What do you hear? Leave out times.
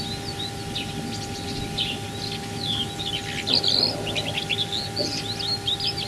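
Small birds chirping in a dense, continuous run of short high notes, over a faint steady hum.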